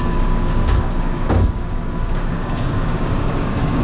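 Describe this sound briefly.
Echizen Railway MC6001 electric railcar standing still, heard from the driver's cab: a steady hum of its onboard equipment with a thin high tone.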